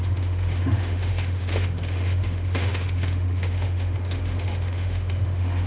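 Clear plastic bags crinkling and plastic model-kit sprues clicking and rattling as they are pulled out and handled, over a steady low hum.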